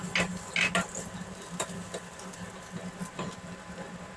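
A spatula tapping and scraping against a nonstick wok while stirring minced garlic in hot oil: a quick run of clicks in the first second, then a few more scattered ones, over a low steady hum.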